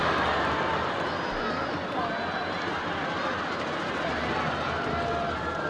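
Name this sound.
crowd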